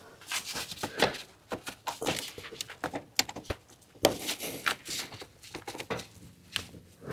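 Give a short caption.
Gloved hands working a hydraulic hose's flared fitting against a valve fitting, trying to line it up to thread on: irregular scrapes, knocks and small clicks of handling.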